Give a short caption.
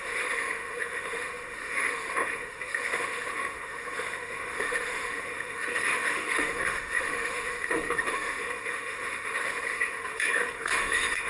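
Pool water lapping and splashing right at a half-submerged camera, with whitewater kayaks being capsized and rolled up close by. Scattered sharp splashes and knocks stand out from the steady water noise.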